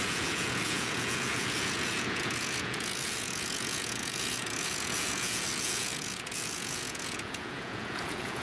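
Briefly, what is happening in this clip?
Boat's outboard motor running steadily while trolling: a constant low hum under an even rushing noise.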